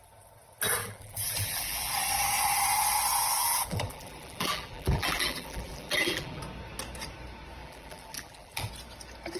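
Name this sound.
faucet water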